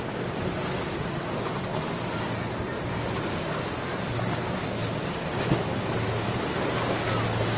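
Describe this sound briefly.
Boat engine drone over steady surf and wind.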